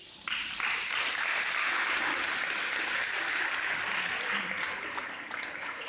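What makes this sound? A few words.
applause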